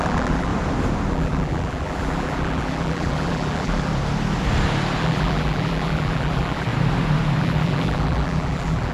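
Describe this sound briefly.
Dirt bike engine running at low revs with an uneven beat.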